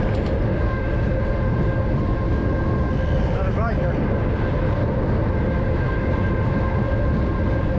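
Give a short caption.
Steady wind rush on a bicycle-mounted action camera's microphone while riding along a road, with a constant hum from the bike's rolling tyres underneath.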